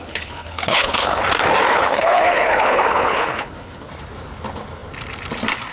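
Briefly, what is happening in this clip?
Skateboard on concrete.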